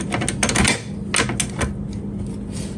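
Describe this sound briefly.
Hand tools working a suspension link nut: a ratchet clicking in quick runs and steel wrenches clinking against the fitting.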